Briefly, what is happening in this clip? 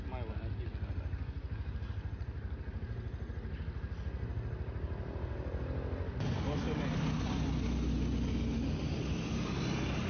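A motorbike engine idling close by with a steady, even low chug.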